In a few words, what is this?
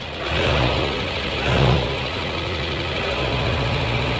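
excavator engine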